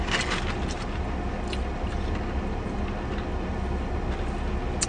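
Steady low rumble of a car idling, heard inside the cabin, with a few faint clicks.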